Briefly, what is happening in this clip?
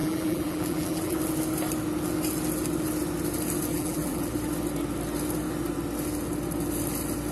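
Diesel engine of a JCB 3DX Eco backhoe loader running steadily while the backhoe digs soil, with a few faint brief knocks.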